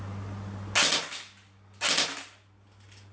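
CYMA MP5 airsoft electric gun firing two single shots about a second apart, each a sharp crack that dies away quickly.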